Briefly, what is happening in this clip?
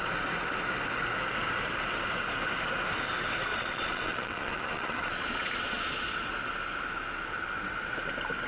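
A scuba diver breathing through a regulator, heard underwater: a steady watery hiss.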